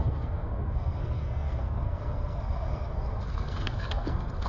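Steady low rumble of wind buffeting the microphone, with a few short, sharp clicks about three and a half seconds in.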